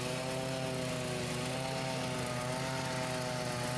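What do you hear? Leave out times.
Husqvarna riding lawn tractor running hard as it is driven across grass, its engine pitch rising and falling again and again.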